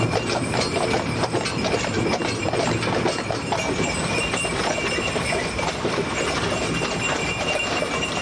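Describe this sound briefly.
Team of draft horses clip-clopping at a walk as they pull a horse-drawn tram wagon, with the wagon rattling along behind them.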